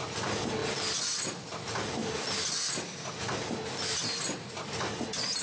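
Double-roll-film stand-up-pouch packing machine running: its pneumatic cylinders cycle with a short burst of air hiss about every one and a half seconds, four times here, with mechanical clicks and knocks between strokes and a faint steady tone underneath.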